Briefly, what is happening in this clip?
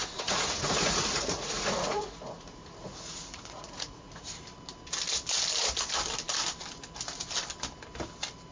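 Foil wrappers of 2022 Panini Limited football trading-card packs crinkling and rustling as the box is opened, the packs are handled and one is torn open.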